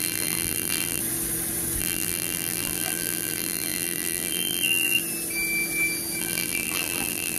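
White wine and lemon juice sauce simmering and reducing in a frying pan, under a steady low hum. A brief louder noise comes about four and a half seconds in.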